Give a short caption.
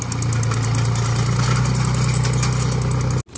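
Tractor diesel engine running under load while pulling a tined cultivator, its hum swelling and fading as the tractor moves across the field.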